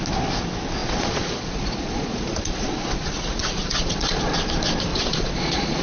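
Small precision screwdriver driving the tiny back-panel screws of a Bangle.js smartwatch: faint, scattered clicks and ticks of the driver and the watch case in the fingers. The sharpest click comes about four seconds in, amid a run of lighter ticks.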